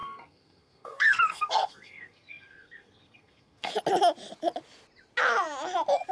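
Baby giggling and babbling in short bursts: about a second in, around four seconds in, and again shortly after five seconds. A children's tune stops just as it begins.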